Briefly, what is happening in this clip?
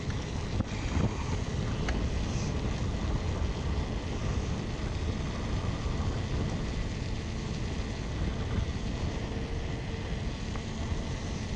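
Wind buffeting the camera microphone and tyre noise on asphalt as a mountain bike rolls downhill at speed.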